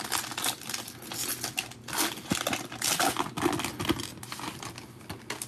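Foil wrapper of a 2020 Prizm hobby pack of football trading cards being torn open and crinkled by hand: a dense run of irregular crackles and rips, loudest a little past the middle and dying away near the end.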